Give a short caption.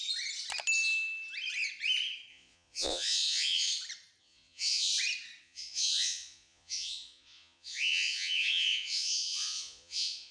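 A flock of cockatiels calling with many short, high chirps and screeches one after another.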